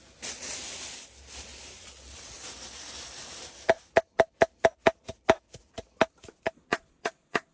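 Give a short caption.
Chef's knife chopping fresh leafy herbs on a wooden cutting board.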